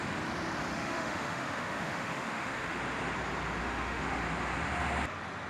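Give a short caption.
Road traffic noise: cars passing on a busy multi-lane city road, a steady wash of engine and tyre noise. It changes abruptly in level several times as the footage cuts between spots.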